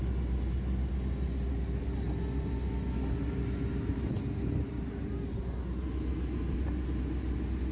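Ferrari 488 Spider's twin-turbo V8 running steadily, heard from inside the cabin as a low drone with road noise. A single brief click about four seconds in.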